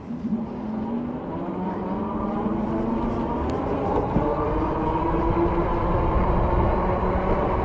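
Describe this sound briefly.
Dirwin Pioneer 26x4 fat tire e-bike riding on concrete: a steady whirring hum of tyres and drive over a low rumble.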